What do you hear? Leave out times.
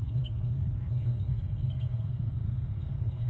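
Steady low rumble throughout, with faint short chirps now and then above it.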